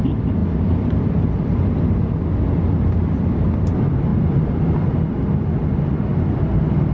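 Steady roar of an airliner cabin at cruise altitude: engine and airflow noise heard from inside the cabin, even and unbroken.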